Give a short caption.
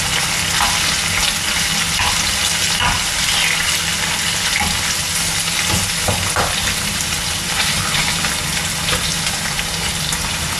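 Chicken pieces sizzling steadily as they fry in hot oil in a nonstick pan, stirred with a metal slotted turner that scrapes and clicks against the pan now and then.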